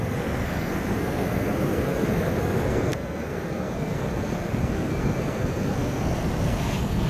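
Ocean surf breaking on the beach, a steady rush with wind on the microphone. A single sharp click about three seconds in.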